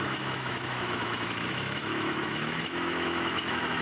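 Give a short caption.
Freshly rebuilt snowmobile two-stroke engine idling steadily.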